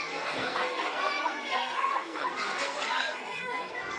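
A crowd of schoolchildren talking and calling out all at once, a dense, continuous babble of many overlapping young voices.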